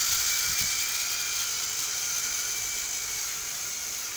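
Battery-powered toy train motors whirring steadily as the trains run along plastic track, the whir slowly getting quieter.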